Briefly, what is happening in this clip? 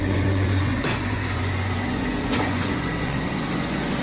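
Engine of a Ditch Witch stand-on mini track loader running steadily as the loader drives and works its bucket in loose dirt, its pitch and load shifting now and then.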